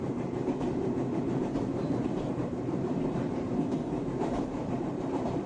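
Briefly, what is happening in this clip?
Electric train running at speed, heard from inside the cab: the steady hum of its traction motors over the rumble of wheels on the rails, with scattered clicks from the track.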